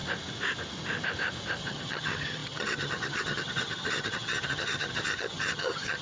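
Rapid, shaky panting breaths of a frightened, crying young woman close to the microphone. The breaths come quicker and louder from about two and a half seconds in.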